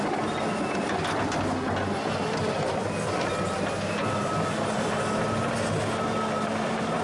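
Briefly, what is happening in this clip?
Caterpillar 963C tracked loader's diesel engine running under load, a steady low hum, as the machine pushes sod and dirt with its bucket.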